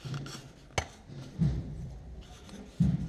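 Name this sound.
drum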